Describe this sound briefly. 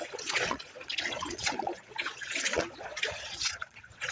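Water splashing and trickling around a kayak under way: paddle strokes dipping into the water and dripping off the blades, with small waves lapping at the hull.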